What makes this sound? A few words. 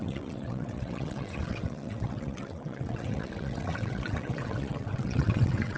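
water splashing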